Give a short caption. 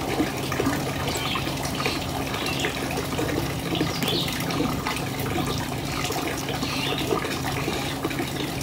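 Kestrel chick tearing flesh from a dead mouse with its beak: faint, irregular wet picking and small clicks, over a steady low hum.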